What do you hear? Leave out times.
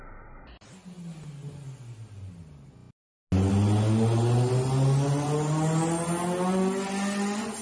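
Mitsubishi Lancer Evolution IV's turbocharged 4G63 four-cylinder running on a hub dyno in short joined clips. Revs fall away from high rpm.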